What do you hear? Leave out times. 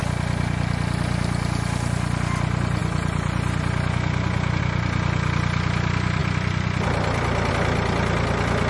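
Ford 3000 tractor engine running steadily as the tractor drives.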